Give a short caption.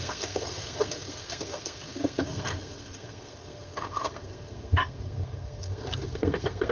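A metal spoon stirring and scraping in a metal kadhai, with many quick clinks and taps over a light sizzle of frying.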